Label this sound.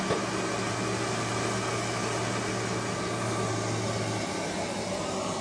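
gas torch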